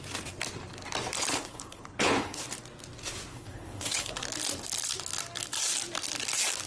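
Silver foil trading-card pack (Panini Contenders Optic) being handled and torn open: scattered crinkles, then dense crinkling and tearing over the last few seconds. A single sharp knock about two seconds in.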